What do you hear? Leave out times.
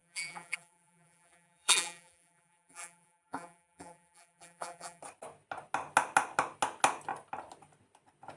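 A metal fork stirring flour-and-milk batter in an enamel bowl, clinking against the bowl, with a quick run of beating strokes.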